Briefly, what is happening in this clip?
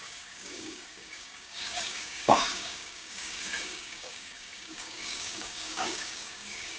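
Marinated pork belly strips sizzling faintly in a stainless steel frying pan, with a few sharp clicks of metal tongs against the pan as more strips are laid in.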